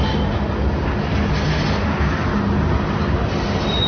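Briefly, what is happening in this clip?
CSX covered hopper cars rolling past on the rails, a steady rumble of wheels and car bodies.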